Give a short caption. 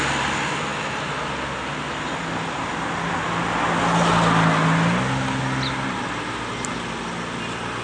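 Street traffic.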